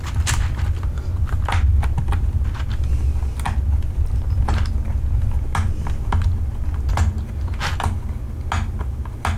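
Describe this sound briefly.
Irregular small plastic clicks and taps from handling a membrane keyboard's plastic case, parts and screws during disassembly.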